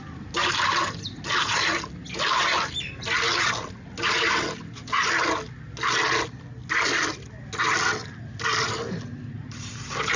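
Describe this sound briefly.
Cow being milked by hand into a steel pail.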